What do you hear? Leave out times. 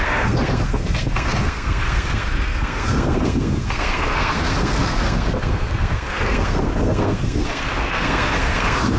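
Wind buffeting the microphone of a downhill mountain bike descending a dirt trail, with tyre noise and the frequent rattles and knocks of the bike over bumps.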